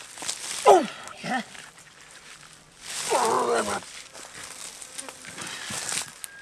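A man grunting and groaning with effort as he strains to heave a large rock: a short falling grunt about half a second in, another shortly after, and a longer strained groan about two and a half seconds in, with rough scraping sounds between them.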